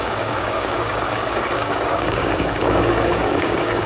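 Boiled mutton pieces deep-frying on high flame in plenty of hot oil in a kadai: a steady bubbling sizzle.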